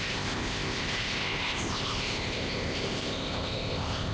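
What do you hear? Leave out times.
Norfolk Southern freight train rolling past close by.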